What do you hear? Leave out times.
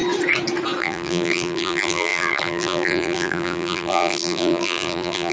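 Chicken bone being bitten and crunched between the teeth: a series of sharp cracks at irregular intervals.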